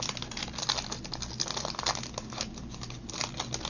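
Foil wrapper of a Topps baseball card pack crinkling and tearing as it is peeled open by hand, an irregular run of crackles throughout.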